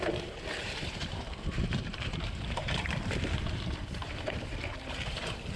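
Wind buffeting a bike-mounted camera's microphone during a mountain bike ride on a dirt trail, a steady low rumble with scattered clicks and rattles from the bike over rough ground.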